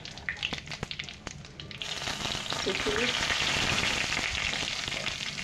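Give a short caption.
Cumin seeds and bay leaves crackling in hot mustard oil in a kadhai, with sharp popping.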